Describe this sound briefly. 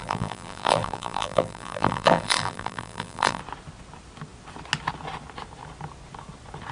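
Hand ratchet clicking in quick runs as bolts are backed out of a Honda Grom's rear fender, mixed with scattered clicks and knocks of plastic fender parts and wiring being handled.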